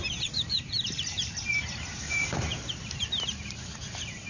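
Young chickens, about seven weeks old, peeping rapidly in short high chirps, several a second. A single sharp thump about halfway through is the loudest sound.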